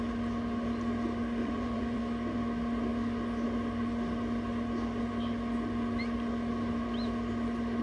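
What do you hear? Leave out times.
Egg incubator's fan motor running with a steady, even hum.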